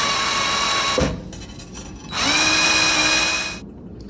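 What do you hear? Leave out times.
Cordless drill spinning a metal rod to wind wire into a coil, its motor whining steadily in two runs.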